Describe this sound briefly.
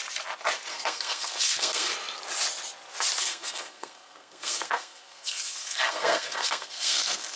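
Pages of a glossy paper magazine being turned and handled: a series of rustling swishes.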